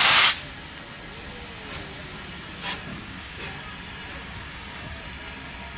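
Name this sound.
steam locomotive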